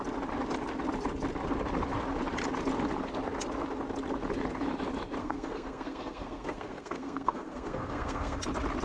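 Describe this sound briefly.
E-mountain bike tyres rolling down a loose gravel and rocky trail, the bike rattling over stones in many small clicks, with a steady low hum underneath.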